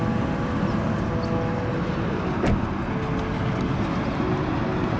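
Steady rumble of freeway traffic, with a single short thump about halfway through.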